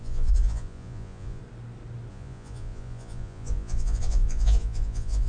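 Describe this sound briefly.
Typing on a computer keyboard: a few scattered key clicks.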